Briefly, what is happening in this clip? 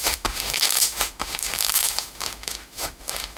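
Thick white fluffy slime with small clay bits being stretched, pressed and spread by hand.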